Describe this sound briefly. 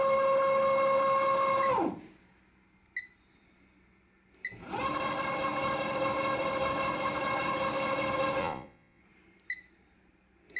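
Welding positioner's turntable drive motor whining steadily as the chuck rotates.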